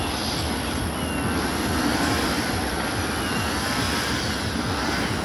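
Manifest freight train rolling past: a steady rumble of wheels on rail with a faint wavering whine.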